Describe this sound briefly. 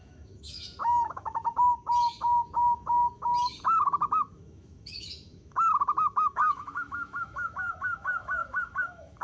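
Zebra dove (perkutut) singing: phrase after phrase of rapid staccato cooing notes, each phrase ending on a lower held note, with short pauses between phrases.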